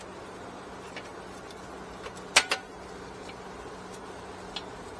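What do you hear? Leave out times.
Light scattered clicks of tools and parts being handled during hands-on work on a wheel hub assembly.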